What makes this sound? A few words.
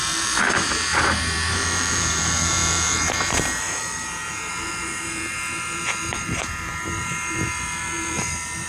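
electric fan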